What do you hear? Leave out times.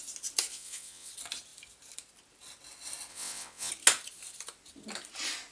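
A knife cutting the striker strip off a cardboard matchbox: intermittent light scraping with scattered short clicks.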